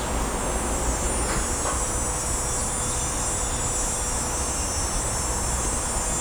Soundscapes > Nature
Cicadas Distant
Field recording of distant cicadas
Bug, Cicada, Day, Natural, Nature, Recording, Summer